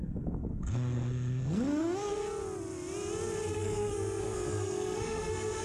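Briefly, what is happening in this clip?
The 6-inch quadcopter's four T-Motor F40 Pro 2200kv brushless motors spinning GemFan 6030 props, heard from the onboard camera.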